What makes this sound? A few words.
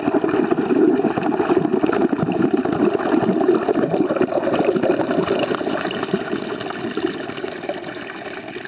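water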